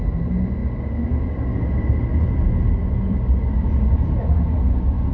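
Rubber-tyred Busan Metro Line 4 train running through a tunnel, heard from inside the car: a steady low rumble with a thin, steady high whine from its drive.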